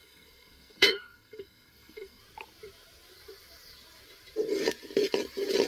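A steel ladle clinks once against a large aluminium cooking pot with a short ring, followed by a few light taps. About three-quarters of the way in, stirring starts: the ladle scraping through sliced onions and chilli powder frying in hot oil, with a sizzle.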